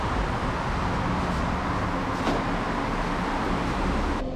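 Steady traffic noise in a parking garage. About four and a half seconds in it cuts off abruptly to the quieter inside of an elevator cab with a steady low hum.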